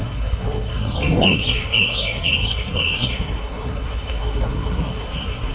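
A songbird sings one phrase repeated four times in quick succession, about two a second, with faint distant chirps around it, over a steady low rumble of outdoor background noise.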